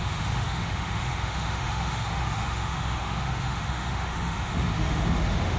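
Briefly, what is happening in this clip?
A heavy engine running steadily with a low rumble.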